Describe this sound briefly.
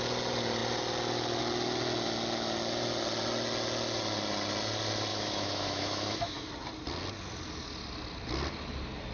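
John Deere 4020 hot stock tractor's engine running hard while pulling the sled, its pitch slowly sagging as it lugs down under the load.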